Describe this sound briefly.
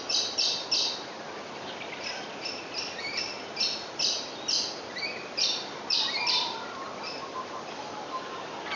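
Willie wagtail calling.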